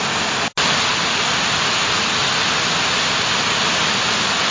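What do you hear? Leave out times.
Steady rush of white water: a mountain stream cascading between boulders and a waterfall pouring into a plunge pool.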